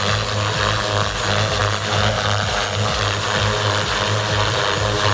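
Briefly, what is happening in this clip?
Electric RC helicopter flying: a steady low rotor drone with a pulsing beat under the whine of the electric motor and drivetrain.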